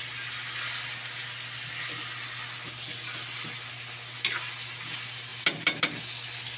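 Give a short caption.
Raw chicken pieces sizzling in hot oil in a wok, with a steady frying hiss.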